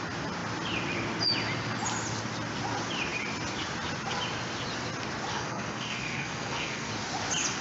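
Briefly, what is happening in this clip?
Birds chirping.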